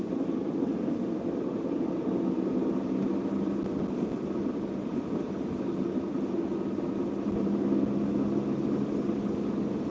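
Car engine running and tyres on a wet road, heard from inside the car's cabin while driving: a steady hum.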